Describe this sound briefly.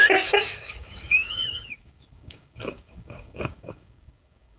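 A woman laughing.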